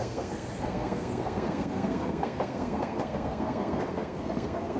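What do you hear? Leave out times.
A train running past on the track, a loud steady rumble throughout.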